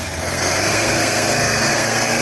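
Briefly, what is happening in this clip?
Farm tractor engine at full throttle, pulling a weight-transfer sled.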